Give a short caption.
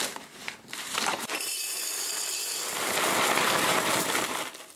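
Dry cereal poured from its bag into a glass jar.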